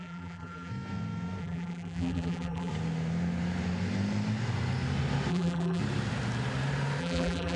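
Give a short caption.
Several off-road 4x4 truck engines running and revving, their pitch rising and falling as the trucks drive past on a dirt track.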